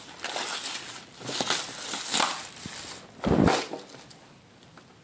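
Clear plastic shrink wrap being torn and peeled off a cardboard box, crinkling in uneven bursts for about three seconds. About three and a half seconds in there is a short, louder thump as the box is handled, then it goes quiet.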